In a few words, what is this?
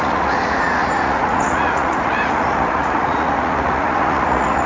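crow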